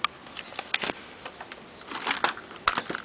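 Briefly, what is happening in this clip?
A scattering of light clicks and taps at irregular intervals, some in quick runs.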